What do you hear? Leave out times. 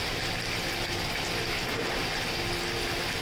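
Thick onion and tomato masala bubbling and sputtering steadily as it simmers in a steel kadai, its oil separating out, the sign that the masala is cooked.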